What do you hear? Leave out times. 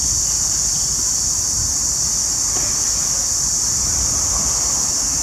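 Steady high-pitched insect drone, with short vehicle-horn toots from nearby traffic.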